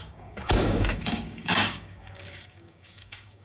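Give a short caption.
Slime and balloons being handled: a brief high rising squeak.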